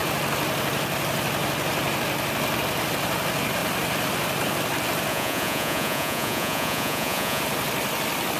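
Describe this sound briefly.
A vehicle engine running steadily while the vehicle moves slowly through floodwater, under a continuous wash of noise.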